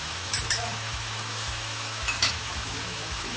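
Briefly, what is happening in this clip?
Gochujang sauce sizzling steadily in a hot wok over a gas flame as it is stirred with a wooden spatula and cooked down to thicken.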